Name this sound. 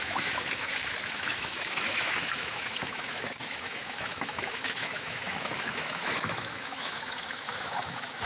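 wild pig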